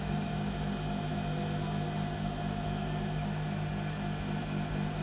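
Electric sewing machine running steadily at an even speed, stitching a seam.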